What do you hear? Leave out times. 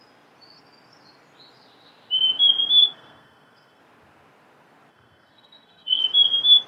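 Male large niltava (Niltava grandis) singing.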